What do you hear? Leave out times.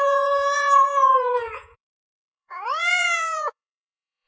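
Domestic cat meowing over and over.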